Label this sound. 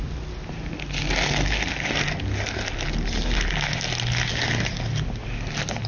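plastic bag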